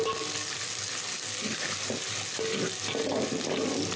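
Sliced onions sizzling in hot oil in a metal pot, stirred with a spatula that scrapes against the pot now and then. The onions are being fried until they turn light brown.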